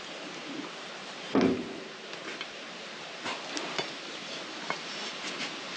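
A metal castor wheel knocks once against a hard surface with a sharp clunk and a brief ring, followed by a few light clicks and knocks of handling.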